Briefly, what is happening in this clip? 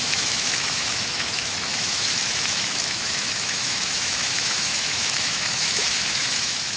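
Breaded perch fillets deep-frying in hot vegetable oil in a cast iron Dutch oven: a steady hissing sizzle with fine crackles throughout.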